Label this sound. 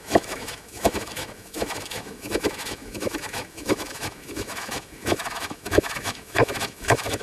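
knife cutting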